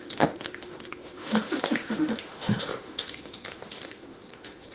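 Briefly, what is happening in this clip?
Wild hog piglet eating wet grits.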